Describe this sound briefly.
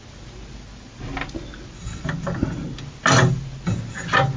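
Small metal parts clicking and rattling as they are handled: a few separate clicks.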